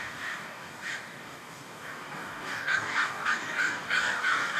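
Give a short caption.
Several American crows cawing in repeated series of harsh calls, often overlapping.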